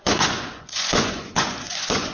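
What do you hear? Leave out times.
Aerial fireworks bursting in quick succession.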